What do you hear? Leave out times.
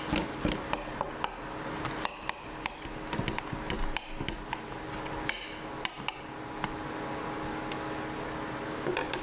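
Metal knife and fork clicking and tapping against a plate while cutting through a cream-topped waffle: an irregular run of short, sharp clicks. A steady hum continues underneath.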